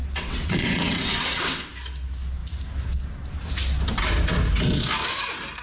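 Metal clinks and rattles of tools and parts being handled under a car on a lift, over a low steady hum. The sound fades out near the end.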